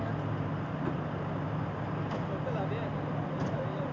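Steady low hum of a vehicle engine idling close by, with faint, indistinct voices in the background.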